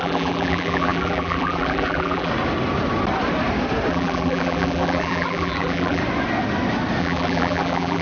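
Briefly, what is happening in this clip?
A wooden roller coaster train running along its track, a steady, loud noise, with people's voices mixed in.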